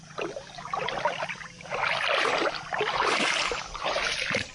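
Shallow water splashing and sloshing around a mesh keep net holding caught tilapia as it is moved through the water, with two louder splashes about two and three seconds in.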